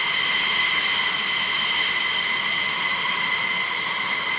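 F-15E Strike Eagle's jet engines idling on the ground: a steady high-pitched whine over a constant hiss.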